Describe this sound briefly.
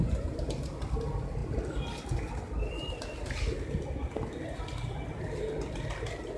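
A large flock of rock pigeons cooing continuously, many soft overlapping coos.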